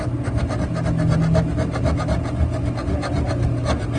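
Flat hand file rasping in quick, repeated strokes against the cast aluminum of an intake manifold, filing down a flat spot around a newly drilled sensor port.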